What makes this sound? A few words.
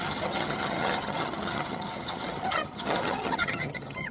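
shopping cart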